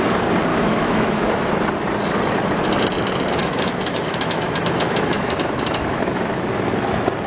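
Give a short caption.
Trieste–Opicina tram running on its steep cable-assisted section: a steady rumble of steel wheels on rail.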